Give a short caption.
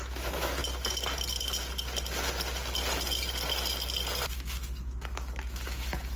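Crackling, rustling handling noises with light clinks and taps as a houseplant is prepared for repotting, with its pot, potting soil and soil bag being handled.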